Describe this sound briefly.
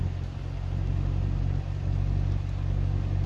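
Truck driving across wet beach sand: a steady, loud, low drone of engine and tyres.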